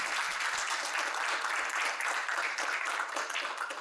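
Audience applauding: a dense, steady patter of many hands clapping at once.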